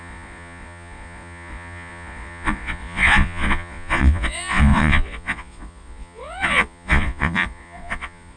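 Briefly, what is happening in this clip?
Wind rushing over an action camera's microphone in flight under a paraglider.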